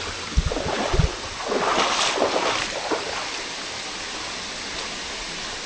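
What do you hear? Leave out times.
Water rushing in a jungle stream.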